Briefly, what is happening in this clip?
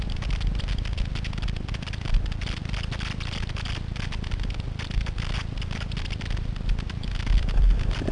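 Continuous crackling and scraping picked up by a helmet-mounted action camera, with low rumbling bumps underneath: handling noise as a dirt bike is wrestled upright and moved through dry brush after a crash.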